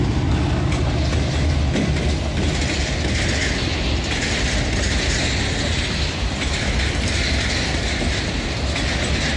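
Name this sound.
freight train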